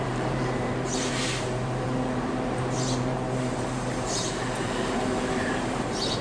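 Steady electric hum of two stationary Class 395 Javelin units standing coupled nose to nose, with four short hisses spread through it about every second and a half.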